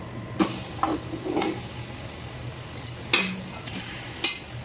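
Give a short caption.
A plate and a stainless steel pot clattering as raw chicken pieces are moved from the plate into the empty pot: an irregular string of knocks and clinks, some ringing briefly.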